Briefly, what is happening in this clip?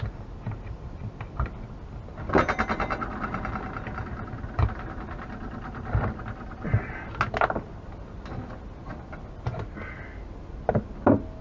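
Scattered clicks, knocks and rattles of a chainsaw's housing and parts being handled and taken apart by hand.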